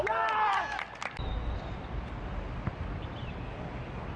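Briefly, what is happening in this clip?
Sounds of an outdoor youth football match: players and spectators shouting and calling over a steady low rumble.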